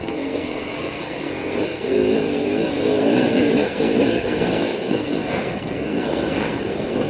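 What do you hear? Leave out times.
Dirt bike engine heard from the rider's seat, revving up and dropping back again and again as the bike is ridden over rough, muddy trail.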